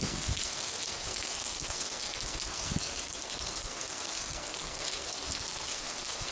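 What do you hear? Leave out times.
Heavy rain pouring down steadily: a dense hiss full of sharp ticks of individual drops.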